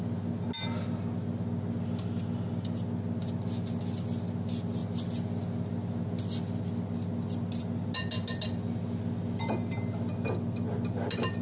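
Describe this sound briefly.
Wire whisk beating a stiff batter in a glass mixing bowl.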